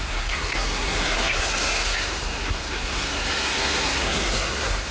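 Sea water washing and lapping against rocks, an even rushing hiss that swells a little after the first second. A few short high bird chirps sound over it in the first two seconds.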